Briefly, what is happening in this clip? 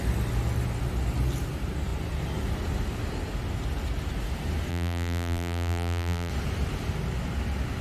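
Steady road traffic rumble, a continuous low drone of passing vehicles with no distinct knocks.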